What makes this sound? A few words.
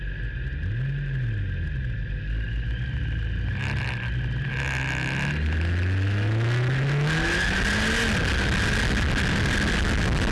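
motorcycle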